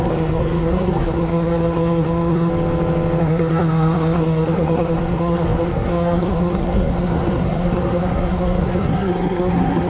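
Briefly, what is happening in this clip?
Kawasaki ZX-6R sport bike's inline-four engine running at a steady, held pitch.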